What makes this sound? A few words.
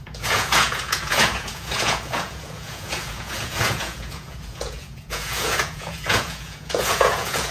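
paper rustling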